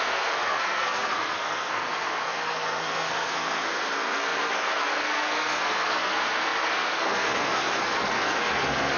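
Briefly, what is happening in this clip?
Wind and road noise rushing past a BMW adventure motorcycle riding along at speed, with its engine running underneath.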